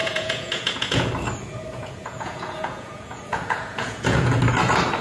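Rustling and knocking of a handheld camera being moved about, with a louder scraping rustle about four seconds in.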